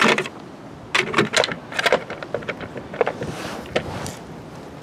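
Small hard parts clicking and clattering as they are handled, in several quick clusters of sharp knocks, with a softer rustle near the end.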